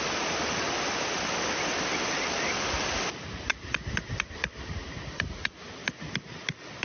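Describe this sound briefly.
Steady rush of a stream.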